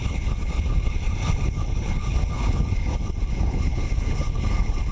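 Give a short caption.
Zipline trolley pulleys running along a steel cable.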